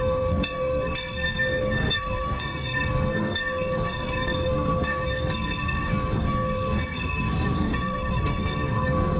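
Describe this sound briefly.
1924 Baldwin 2-8-2 steam locomotive hissing steam, with a steady ringing whistle-like tone on several pitches over the hiss.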